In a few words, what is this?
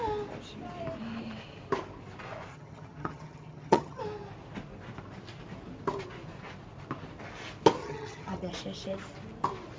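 tennis ball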